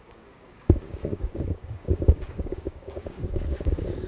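Microphone handling noise: a run of irregular low thumps and rumbling that starts suddenly about a second in, after a quiet moment of room tone.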